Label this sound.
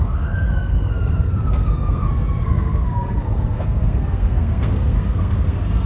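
siren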